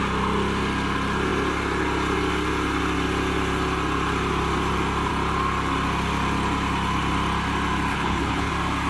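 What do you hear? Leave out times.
Mini tractor's small engine running steadily as the tractor drives through mud.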